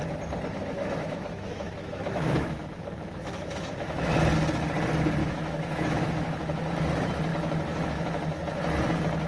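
Brother Pacesetter sewing machine's electric motor running under the foot pedal to wind thread onto the bobbin, a steady mechanical whir that gets louder about four seconds in.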